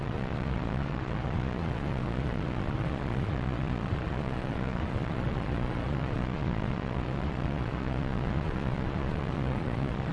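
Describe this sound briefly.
Steady rushing water noise from an aquarium's filtration.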